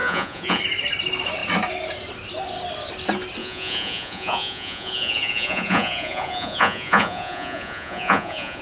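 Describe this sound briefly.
Chickens clucking.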